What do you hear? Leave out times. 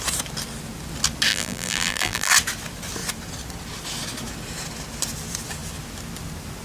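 A small card matchbox slipcase and folded paper concertina book being handled.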